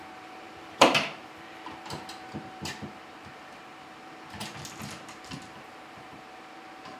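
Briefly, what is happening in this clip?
Hand work with a screwdriver on an old-work electrical box set into a drywall cutout: irregular clicks, taps and scrapes with a few sharper knocks, over a steady hum.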